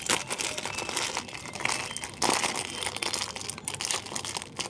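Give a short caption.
Thin plastic bag crinkling and rustling as it is handled and cut open with scissors, in irregular crackles with sharp snips.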